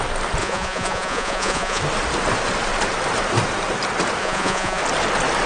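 Steady rushing and splashing of fast river current against a small jon boat's hull, with a few short low knocks.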